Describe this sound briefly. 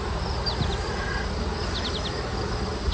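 Honey bees buzzing around an open hive with a frame of brood lifted out, a steady low hum.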